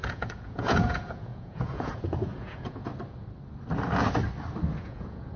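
Hands handling a plastic-bodied electric typewriter and its case: one sharp knock about a second in, then quieter rubbing and small clicks, with a few more near the four-second mark. The typewriter's motor is not yet running.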